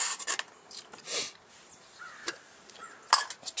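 A small metal cook pot being handled: a rubbing scrape at the start, another about one and a half seconds in, then a quick run of light clicks and clinks near the end.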